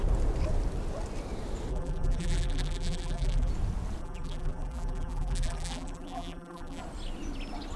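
Outdoor ambience: a steady low rumble with bird sounds, including two bursts of rapid rattling clicks, the first about a second long and the second shorter, and a few faint short chirps later on.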